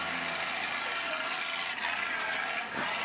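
Road traffic: a motor vehicle running on the street close by, a steady loud rush of engine and tyre noise.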